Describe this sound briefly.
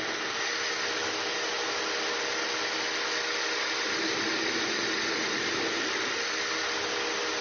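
CNC-converted 9x20 benchtop metal lathe running a turning cycle on a bracket spacer, the spindle spinning while a carbide insert feeds across the part.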